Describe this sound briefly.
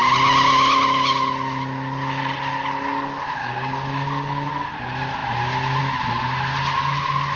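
Old Volvo saloon being drifted: the engine revs up and down while the tyres squeal almost continuously as the rear slides.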